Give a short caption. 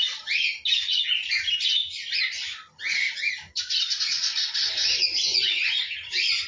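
Budgerigars chattering: a dense, continuous run of warbles, chirps and squawks.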